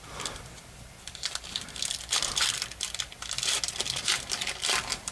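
A 2014 Allen & Ginter card pack wrapper being torn open and crinkled by hand: a run of short crackles and rips starting about a second in.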